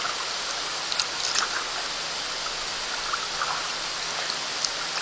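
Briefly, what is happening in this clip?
Kayak paddle dipping into calm shallow water: quiet drips and small splashes scattered through a steady hiss, with a thin high steady whine.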